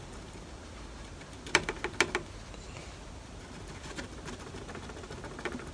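Small clicks and taps of a glue tube's nozzle dabbing glue dots onto a thin wooden model wall frame. A quick cluster of four or five taps comes about one and a half seconds in, then a few faint single ticks, over near silence.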